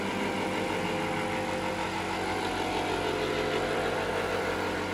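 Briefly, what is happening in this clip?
Electric woodworking power tools running: an orbital sander working a wooden door panel and a table saw cutting boards, a steady mix of motor hum and whine over a noisy hiss.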